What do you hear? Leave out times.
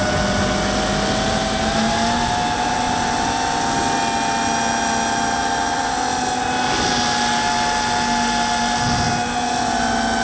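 ZMR 250 mini quadcopter's brushless motors and propellers whining steadily in flight, as heard from the quad's onboard camera.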